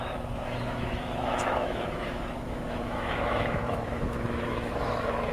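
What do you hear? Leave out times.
Aircraft engine droning overhead, a steady low hum that holds throughout.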